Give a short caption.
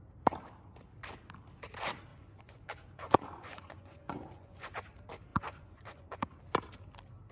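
Street tennis rally on asphalt: sharp pops of a racket striking a tennis ball and the ball bouncing on the road, at irregular intervals, with shoes scuffing the road between.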